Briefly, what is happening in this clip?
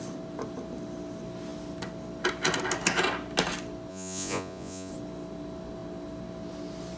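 Mechanical pencils being handled and laid on a table.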